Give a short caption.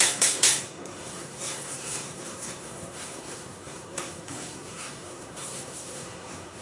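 Metal ice-cream-roll spatulas clacking and scraping on the frosted steel cold plate, scraping off frost.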